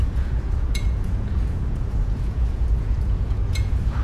Punto Franco Nord, house, Trieste, Italy - typewriter
sounds of the typewriter, covered with sea salt, rust, lying on the raw stony floor, the only object there, on the ground floor of abandoned house number 25, Trieste old harbor ambience ...